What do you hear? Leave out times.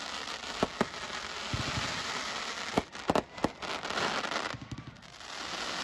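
A Dominator "Crossette Crush" 500-gram fireworks cake firing: sharp bangs of the crossette breaks over a dense hissing crackle.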